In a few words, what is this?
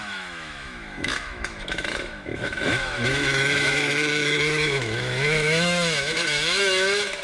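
dirt bike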